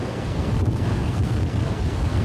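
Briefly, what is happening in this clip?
Storm wind buffeting the microphone of an outdoor camera.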